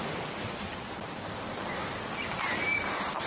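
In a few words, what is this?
birds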